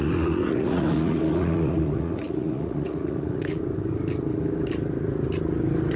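A motor vehicle engine running steadily, getting louder toward the end as it comes closer, with a few light clicks over it.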